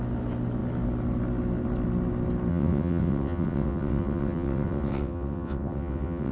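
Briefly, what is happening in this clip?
Steady low electrical hum from running aquarium equipment.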